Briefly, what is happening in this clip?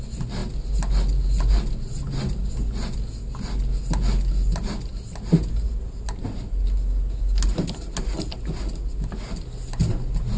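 Hand work at a small metal lathe while fitting a joint pin into a pool cue's joint insert.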